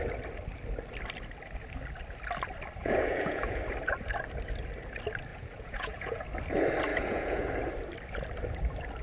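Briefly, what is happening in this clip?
Breathing of a swimmer wearing an underwater camera, heard muffled through the water.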